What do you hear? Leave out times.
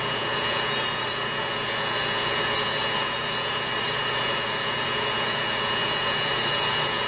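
Handheld electric podiatry nail drill running at a constant speed with a steady high whine, its sanding bur grinding down a toenail.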